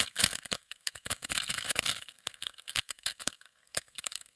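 Steel mainspring of a Hamilton caliber 688 watch movement being worked out of its barrel by hand: an irregular run of small clicks and scrapes as the coils slip free against the barrel edge and fingertips.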